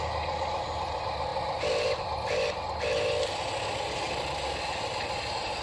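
Radio-controlled toy cement mixer truck's electric motors and gears whirring steadily as it drives over dirt, with three short louder spurts of motor whine around two to three and a half seconds in.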